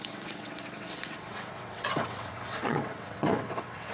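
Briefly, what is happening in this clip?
Water pouring steadily from a jug onto a freshly charred wooden board.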